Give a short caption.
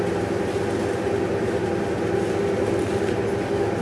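Electric tram standing still with its onboard equipment running: a steady hum with a few constant tones, heard from inside the tram.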